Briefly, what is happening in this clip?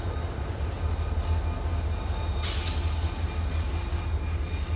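Two helper diesel locomotives running hard at the rear of a freight train, pushing it up a grade. Their engines make a steady low drone that builds as they pass close by.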